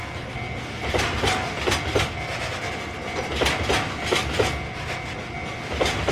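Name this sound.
freight train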